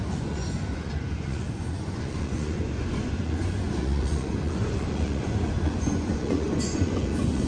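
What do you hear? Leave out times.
Union Pacific double-stack intermodal well cars rolling past close by: a steady rumble of steel wheels on rail, with occasional sharp clacks as wheels cross rail joints.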